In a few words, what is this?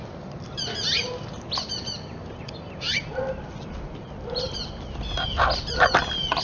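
bird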